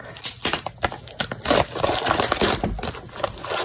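Packaging crinkling and tearing as a small cardboard mystery box is opened by hand: an irregular run of crackles and short rips.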